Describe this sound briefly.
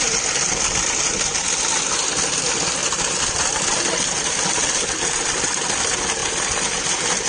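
Farm pump set running, water gushing steadily from its outlet pipe into a concrete tank, over the steady hum of the pump motor.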